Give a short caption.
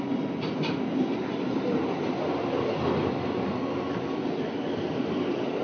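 R160 subway car running at speed, heard from inside the car: a steady noise of wheels on the rails, growing slightly louder.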